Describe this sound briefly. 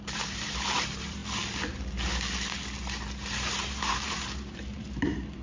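Black plastic bubble wrap crinkling and rustling as it is pulled off a porcelain teacup.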